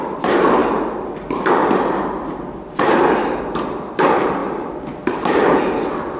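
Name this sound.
tennis ball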